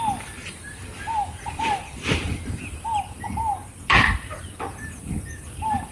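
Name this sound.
motorcycle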